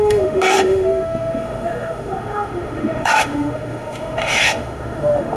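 Metal spoon scraping and clinking on a plate while someone gathers up food: about five short scrapes, the sharpest about three seconds in.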